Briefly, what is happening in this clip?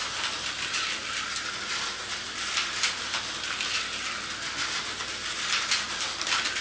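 Tyco slot cars running laps around a plastic track: a steady rattling whir dotted with many quick small clicks.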